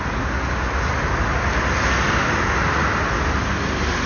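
Steady low engine rumble and traffic noise, with a hiss that swells and fades about halfway through.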